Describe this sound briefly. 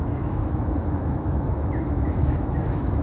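Small birds calling overhead.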